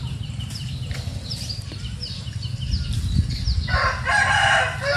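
A rooster crowing once, a pitched call lasting about a second and a half that starts about four seconds in, over faint short high chirps.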